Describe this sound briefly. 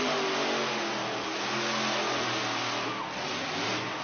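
Monster truck engine revving hard in repeated surges, its pitch rising and falling as the truck accelerates and turns in the dirt.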